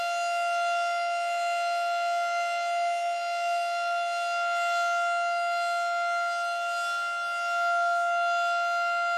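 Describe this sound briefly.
Federal Signal STH-10A electro-mechanical outdoor warning siren sounding its full alert: one loud, steady tone held at a single pitch.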